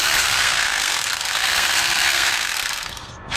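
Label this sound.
power tool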